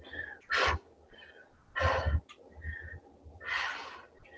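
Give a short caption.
A woman breathing hard while exercising.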